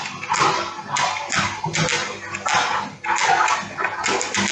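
Thin 2.5 mm metal knitting needles clicking against each other as knit stitches are worked: a run of light, irregular clicks, about two or three a second.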